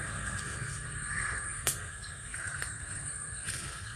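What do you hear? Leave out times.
A bird calling.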